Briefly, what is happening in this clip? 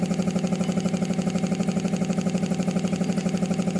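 Reciprocating piston air compressor running steadily with a fast, even pulse as it pumps the tank back up, the gauge climbing from about 120 toward the 140 psi cut-out of its pressure switch.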